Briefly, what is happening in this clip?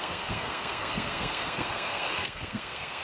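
Jetboil canister gas stove.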